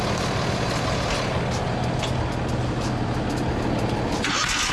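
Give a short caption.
An engine running steadily with a low, even hum.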